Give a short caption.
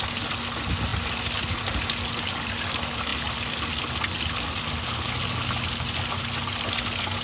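Water from a small rock waterfall and a spout trickling and splashing steadily into a garden koi pond, with a low steady hum underneath.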